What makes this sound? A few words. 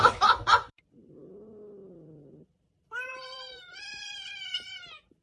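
cat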